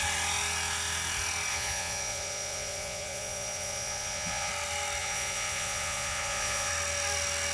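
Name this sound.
RC helicopter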